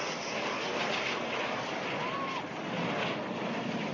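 Dassault Rafale fighter jet flying low on its landing approach, its twin Snecma M88 turbofans making a loud, steady rushing noise.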